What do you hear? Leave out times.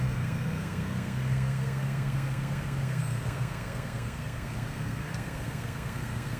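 Swollen floodwater rushing past the riverbank in a steady wash.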